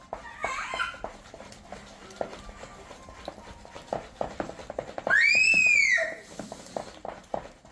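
Spatula knocking and scraping against a plastic mixing bowl while stirring pancake batter, a run of irregular soft taps. About five seconds in, a loud high-pitched call lasting about a second rises and then falls in pitch.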